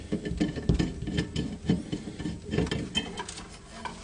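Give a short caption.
A screwdriver works the small screws and fittings of an old gas-furnace pilot assembly, making a run of light metal clicks and scraping rubs.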